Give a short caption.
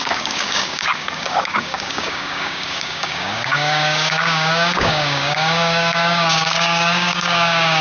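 Footsteps crunching and snapping over broken branches and storm debris.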